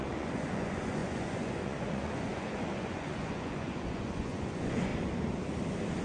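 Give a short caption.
Ocean surf breaking and washing ashore in a continuous rush. It swells and eases in slow surges.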